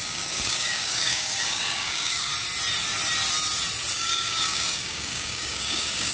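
Angle grinder cutting a metal pipe, heard faintly: a hissing grind that eases off about four and a half seconds in and picks up again about a second later.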